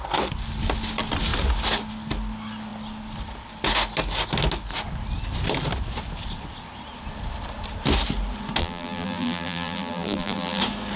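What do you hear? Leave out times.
Chef's knife slicing yellow squash and zucchini on a plastic cutting board.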